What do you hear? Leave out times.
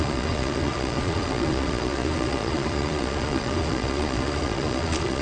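Steady flight-deck noise of a Boeing 737-800 in descent.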